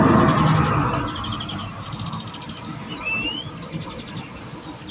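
Small birds chirping, with repeated quick trills and one short rising whistle about three seconds in. A low rumble is loudest in the first second, then fades.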